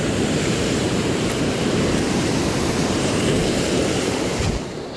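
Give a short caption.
Sea waves breaking and washing over shoreline rocks, a dense steady rush mixed with wind buffeting the microphone.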